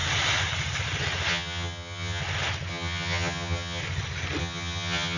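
Wind buffeting the microphone outdoors: a steady, fluttering low rumble under a rushing hiss.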